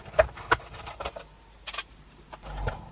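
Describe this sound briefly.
Small hard plastic clicks and taps from a projector's plastic housing and panels being handled, in irregular clusters.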